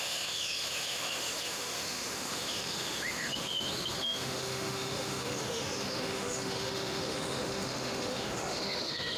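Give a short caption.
Recorded outdoor nature ambience: many birds chirping and trilling over a steady high-pitched drone.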